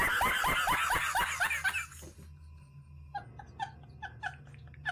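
A man laughing hard: a loud burst of rapid, falling 'ha-ha-ha' pulses for about two seconds, then quieter, higher-pitched laughs about three a second, over a steady low hum.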